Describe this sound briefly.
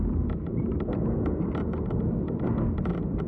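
Electric commuter train running, heard from inside the front car.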